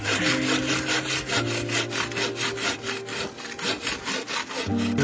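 Bow saw cutting through a dead log with quick, short push-pull strokes, an even rasping at about five strokes a second; the blade is not drawn through its whole length.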